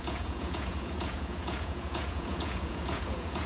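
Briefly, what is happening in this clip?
Crowd chatter in an indoor domed baseball stadium, with a steady low hum and a faint regular ticking beat running through it.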